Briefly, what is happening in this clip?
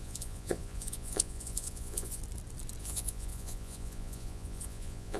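Scattered small clicks and crackles of a phone's touchscreen digitizer being peeled off its frame and handled, over a steady low hum.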